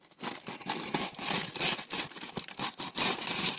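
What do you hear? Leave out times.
Paper microwave popcorn bag crinkling and rustling as popped popcorn is shaken out of it into a bowl, in two spells.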